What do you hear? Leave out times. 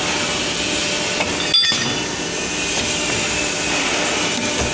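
Hydraulic tube-cutting press running steadily while its die cuts square steel tube.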